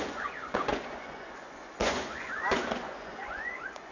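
Aerial fireworks shells bursting, four loud bangs: one at the start, one just under a second in, then two more from the two-second mark. In the second half a run of short rising-and-falling whistling tones repeats a few times.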